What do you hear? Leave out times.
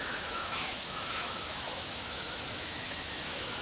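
Steady, even hiss of outdoor ambience.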